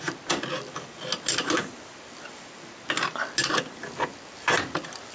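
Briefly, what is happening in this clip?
Tongue-and-groove pliers clicking and scraping on a sink pop-up drain's mounting nut as it is tightened, in irregular clusters of sharp metal clicks separated by quieter pauses.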